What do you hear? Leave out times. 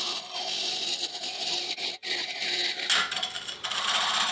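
Hollowing tool cutting the inside of a cherry burl vase turning on a wood lathe: a steady, rough scraping of steel on spinning wood, broken off briefly a few times.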